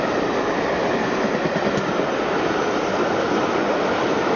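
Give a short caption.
LMS Black 5 4-6-0 steam locomotive 45212 and its train passing through at speed.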